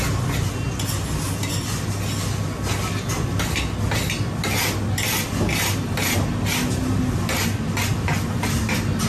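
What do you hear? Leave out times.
Metal spoon scraping and clinking against a large ceramic platter, gathering the last grains of rice.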